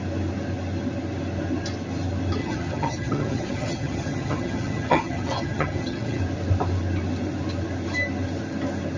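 Wooden spatula stirring in a frying pan, with scattered light knocks and scrapes of wood on the pan, over a faint steady sizzle of onions frying on low heat.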